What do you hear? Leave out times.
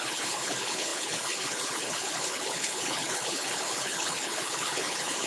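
Heavy rain falling on roof tiles, a dense, steady hiss with no single drops standing out.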